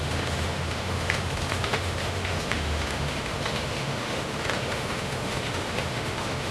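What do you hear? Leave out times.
Steady rain falling, with frequent sharp ticks of single drops striking close by.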